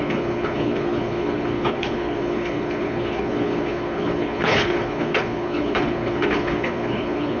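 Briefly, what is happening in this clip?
Metal springform pan knocking and shifting on an electric stove's coil burner while a crumbled cookie crust is pressed into it by hand. A few sharp knocks.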